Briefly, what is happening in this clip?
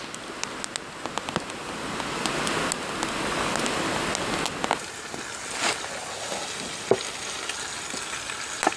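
Wood fire crackling: sharp, irregular pops and snaps over a faint hiss.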